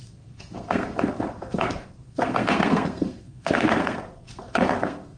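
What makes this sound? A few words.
hand patting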